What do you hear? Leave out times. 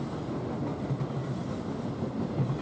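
Norfolk Southern diesel freight locomotives passing close, led by a GE Dash 9-44CW.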